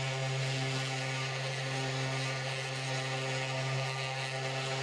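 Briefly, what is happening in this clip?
DeWalt random orbit sander running steadily against a hard painted wooden box, a motor hum under the hiss of the abrasive: dry-sanding an oil-paint base coat flat.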